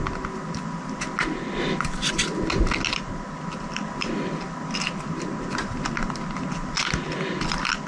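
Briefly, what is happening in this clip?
Hard 3D-printed PLA plastic parts clicking and tapping against each other as they are handled and fitted together, in irregular small knocks.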